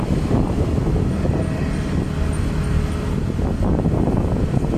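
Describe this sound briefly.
A vehicle engine running steadily, a continuous low rumble with traffic-like noise around it.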